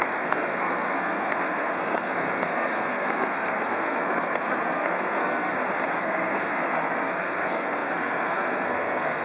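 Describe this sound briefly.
Small forest waterfall and the rocky stream below it rushing steadily, running high with rainy-season rainwater.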